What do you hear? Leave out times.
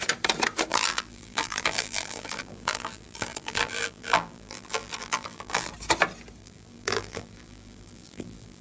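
Plastic makeup cases being handled and opened: scattered sharp clicks and taps.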